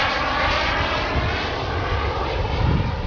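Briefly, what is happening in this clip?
Radio-controlled jet model airplane flying overhead: a steady rushing engine sound whose tone slowly sweeps as the plane passes.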